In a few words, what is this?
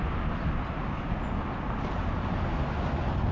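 bicycle ride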